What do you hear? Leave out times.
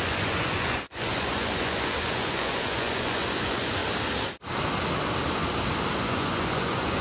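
Waterfall.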